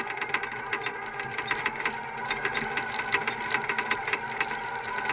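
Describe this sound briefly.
Motorcycle engine running at low speed.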